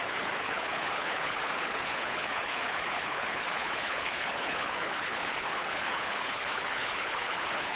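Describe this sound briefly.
A steady, even hiss with no distinct clicks, calls or footsteps, typical of an outdoor trail-camera recording.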